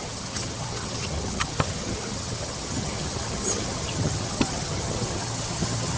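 Outdoor ambience: a steady hiss with a few faint scattered clicks and one short high chirp near the middle. Wind starts buffeting the microphone with a low rumble near the end.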